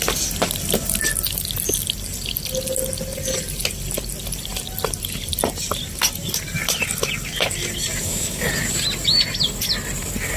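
Water dripping and trickling from a tilted plastic bucket as washed rice is drained by hand, in scattered sharp drips. A few bird chirps near the end.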